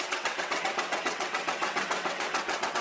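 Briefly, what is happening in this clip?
Advance-Rumely steam traction engine running under load, its exhaust beating out rapid, even chuffs.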